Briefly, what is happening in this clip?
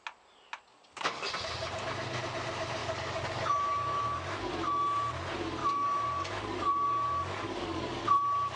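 Clicks and key jangles from the JLG 601S boom lift's ground control panel as the emergency-stop button and switches are worked.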